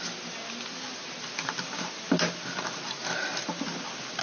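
Light clicks and taps of pencils and a plastic pen lid being handled and pushed together on a wooden desk, with two sharper clicks, one about halfway through and one near the end.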